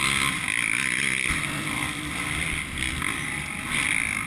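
Racing quad (ATV) engines running, revving up and down for about the first second and a half, then running more steadily.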